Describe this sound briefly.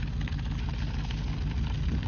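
A steady low engine rumble with water from a hose splashing onto soil.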